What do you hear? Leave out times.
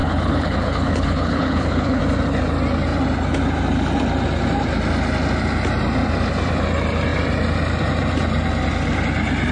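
Ford 3610 tractor's three-cylinder diesel engine running steadily while it drags a rear blade through loose sandy soil. It grows gradually fainter as the tractor moves away.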